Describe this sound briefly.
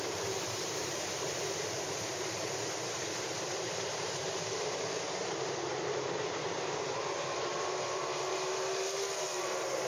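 World of Outlaws winged sprint cars racing on a dirt oval, their 410 V8 engines running at full throttle in a continuous loud drone.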